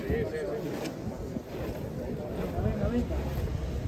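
Indistinct voices mixed with the uneven shuffling and scuffing of many feet on the street, as a team of costaleros walks in step under a heavy float.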